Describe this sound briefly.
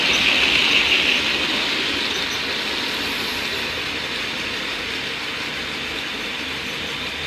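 A long freight train passing.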